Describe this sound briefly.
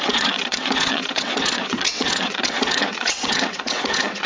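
Antique Schleicher, Schumm & Co. inverted Otto stationary gas engine running steadily, a fast, even mechanical clatter.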